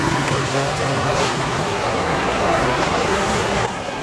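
Plastic basket loaded with durians dragged across a concrete floor, a steady rough scraping that stops abruptly about three and a half seconds in, leaving quieter market background noise.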